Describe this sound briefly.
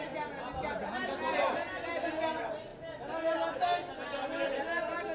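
Crowd chatter: many voices talking and calling out over one another, with no single voice clear.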